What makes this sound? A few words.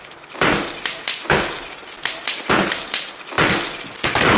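percussion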